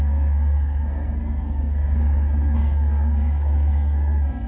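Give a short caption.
City bus engine and drivetrain heard from the driver's seat while driving.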